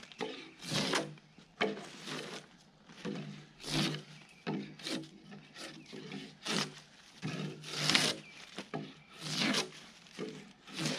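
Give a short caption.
Gränsfors Bruks drawknife being pulled along a log to peel off its bark.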